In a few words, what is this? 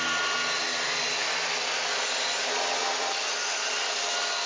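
belt grinder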